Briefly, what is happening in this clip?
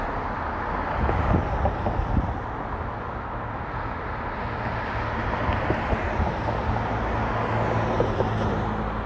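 Steady road and traffic noise from a car driving in city traffic, tyres and engines running.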